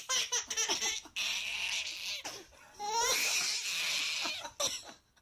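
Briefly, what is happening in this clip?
A baby laughing in repeated bouts of quick, rhythmic laughs, with short pauses for breath between them.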